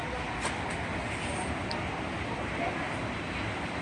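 Steady low rumble of outdoor background noise, even throughout, with no distinct events.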